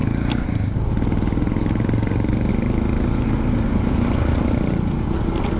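Honda Click 125i scooter's single-cylinder engine running at a steady road speed while riding, mixed with wind rumble on the camera microphone.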